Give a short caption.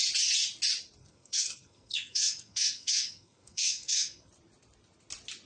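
Small pet parrots calling.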